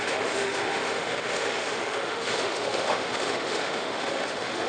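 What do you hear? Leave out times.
Harbor Freight 4x6 metal-cutting bandsaw running on slow speed, its blade cutting into a metal bar held in the vise: a steady rasping noise over a low motor hum.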